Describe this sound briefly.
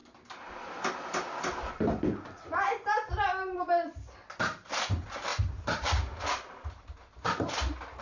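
Toy foam-dart blasters firing.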